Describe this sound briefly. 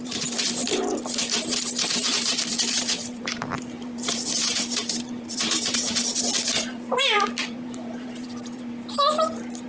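A plastic chisel scraping and picking at a hardened sand block from a dig-it excavation kit, in quick runs of scratchy strokes and clicks over a plastic tray.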